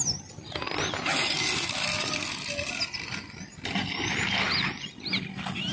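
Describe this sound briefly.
Small birds chirping by a lake.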